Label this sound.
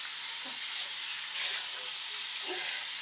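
hiss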